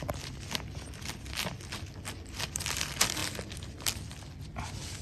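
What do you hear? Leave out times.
A cat biting and clawing at a clear plastic zip-top bag of dry cat treats, crinkling and tearing the plastic in irregular bursts.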